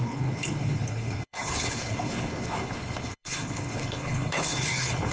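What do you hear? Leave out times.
Chicken cooking with yogurt in a steel karahi: a metal spatula clinks and scrapes against the pan over steady sizzling.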